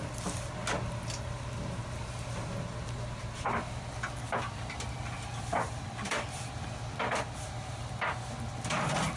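Scattered short wet clicks and squelches from a hand working inside a plucked chicken's body cavity, pulling the entrails loose. They come more often near the end, over a steady low hum.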